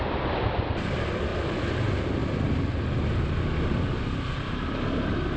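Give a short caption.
Adventure motorcycle being ridden, its engine running steadily under a rush of wind and road noise.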